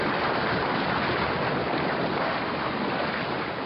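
Water rushing along the hull of a sailing yacht under way: an even wash that slowly fades out.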